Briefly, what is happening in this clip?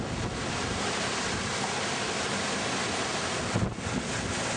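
Strong storm wind buffeting the camera microphone.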